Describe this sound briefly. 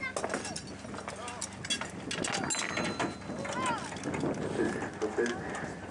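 Voices calling out, with scattered sharp metal clinks and knocks of hand tools and steel parts as a Ferguson 20 tractor is being assembled.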